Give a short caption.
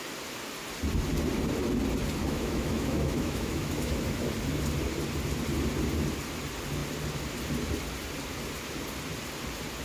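Steady hiss of rain during a thunderstorm.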